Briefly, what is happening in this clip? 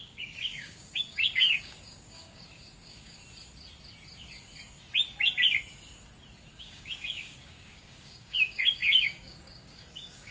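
Red-whiskered bulbul singing.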